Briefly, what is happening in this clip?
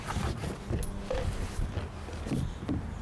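A toddler moving about on a hollow plastic playset.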